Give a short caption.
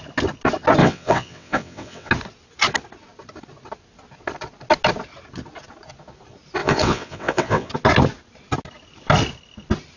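Parts of an antique wooden plow plane clicking and knocking as they are handled and fitted onto its threaded wooden arms on a wooden bench.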